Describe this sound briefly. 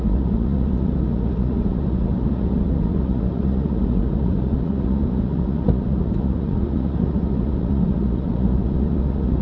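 Steady road noise of a car cruising on a highway: constant tyre and engine rumble.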